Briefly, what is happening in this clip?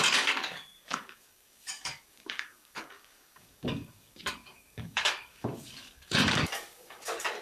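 Metal scaffold frame being folded and handled: a run of irregular clanks, knocks and rattles of steel parts.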